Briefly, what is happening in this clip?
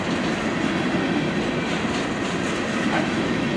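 Coal hopper cars of a freight train rolling past at steady speed: a continuous rumble of steel wheels on rail with occasional clacks and a faint steady high ring.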